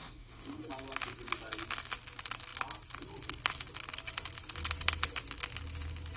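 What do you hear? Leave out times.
A slice of bread frying in oil on a ridged cast-iron grill pan, sizzling with a quick, steady run of small crackles.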